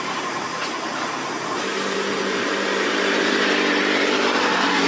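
A motor vehicle engine passing: its running sound swells to its loudest about four and a half seconds in and then starts to fade, over a steady background hiss.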